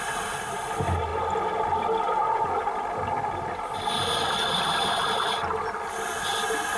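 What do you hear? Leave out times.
Scuba diver breathing through a regulator.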